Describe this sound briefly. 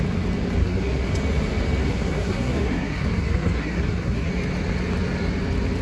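Steady city traffic noise on a wet street: a constant hiss with a low engine hum underneath.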